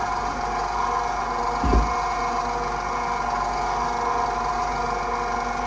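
Electric mixer motor running steadily, beating cake-like bread batter with the flour just added, with one low thump about one and a half seconds in.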